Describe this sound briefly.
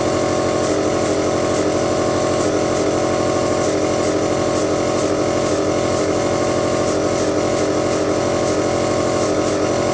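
Small airbrush compressor running with a steady motor hum, with irregular faint ticks, as a Badger 200 siphon-feed airbrush sprays paint.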